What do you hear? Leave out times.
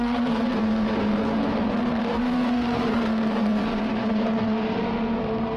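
Touring race car engine running loud and steady at high revs, its pitch dipping and rising slightly.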